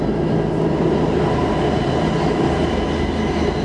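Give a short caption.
Stockholm Metro C14 subway car running at speed, heard from inside the car.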